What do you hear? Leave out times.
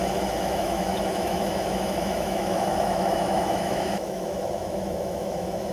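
Steady rushing hiss of water heating over a portable gas burner.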